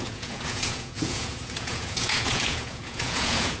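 Rustling and scuffing of a large cardboard box and its packing being handled, in a series of short irregular bursts as it is reached into and tipped.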